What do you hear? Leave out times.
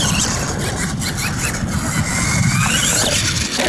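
Radio-controlled monster truck driving and jumping on a dirt course, its motor whine rising and falling as the throttle is worked.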